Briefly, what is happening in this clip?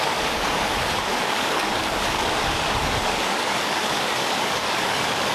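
Steady rushing of running water.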